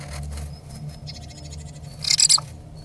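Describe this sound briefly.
Great tit rustling and scratching in the dry moss of its nest cup, in several short, loud bursts.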